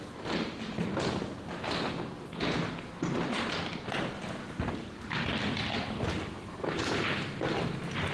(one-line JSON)
{"title": "Ulflingen, Luxemburg - Walk out of the tunnel", "date": "2012-08-07 15:06:00", "description": "Der Klang von Schritten auf nassem und steinigem Untergrund beim Verlassen des Tunnels.\nThe sound of steps on wet and stony grounds while walking out of the tunnel.", "latitude": "50.16", "longitude": "6.04", "altitude": "541", "timezone": "Europe/Luxembourg"}